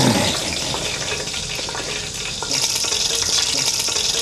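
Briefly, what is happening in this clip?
Hot cooking oil sizzling steadily in a steel pot on a gas-cylinder burner as quail fry in it.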